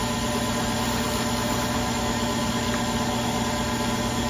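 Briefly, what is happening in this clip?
Lathe motor running at a steady speed, an even hum with a few fixed tones that does not change.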